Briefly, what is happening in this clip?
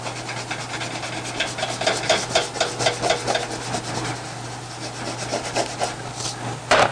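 Crayon scribbling on paper.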